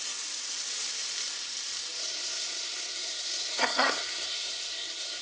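Small gold-rain firework fountain spraying sparks with a steady high hiss, with a couple of short, faint noises about three and a half seconds in.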